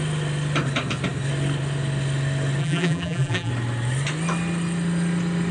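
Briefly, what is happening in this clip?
Daewoo Solar 200W wheeled excavator's diesel engine running under hydraulic load.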